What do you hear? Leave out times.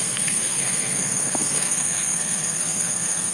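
Steady high-pitched insect chorus.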